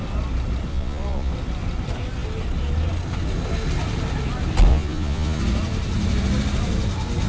Chisinau, Moldova - Morning bustle at the regional bus station